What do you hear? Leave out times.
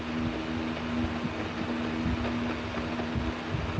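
V115 portable AM radio tuned to 1206 kHz, giving a steady low two-tone hum over a light static hiss.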